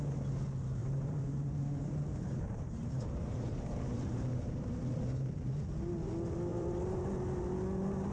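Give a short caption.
Side-by-side race car's engine running hard at speed on a rough dirt track, mixed with heavy wind and road noise.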